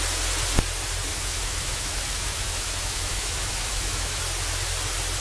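Steady loud hiss like static over a low electrical hum, with a single click about half a second in.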